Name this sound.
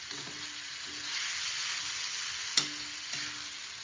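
frying food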